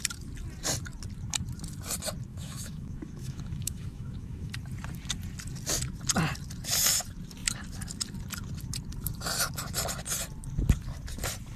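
Close-up eating sounds: fingers picking and tearing grilled frog in chili sauce in a coconut-shell bowl, with scattered scrapes, clicks and chewing. A few louder crunches come about a third of the way in and again past the middle.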